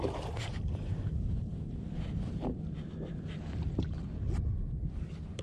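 Water splashing beside a fishing kayak, with a sudden loud splash right at the start followed by smaller splashes and short knocks of gear on the hull, over a low rumble of wind on the microphone.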